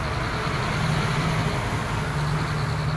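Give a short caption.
Road traffic.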